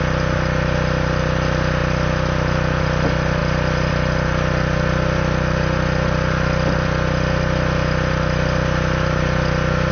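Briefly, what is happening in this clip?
Portable gas generator engine running steadily.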